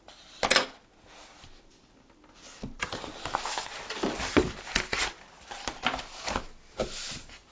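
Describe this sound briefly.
Handling sounds on a wooden desk.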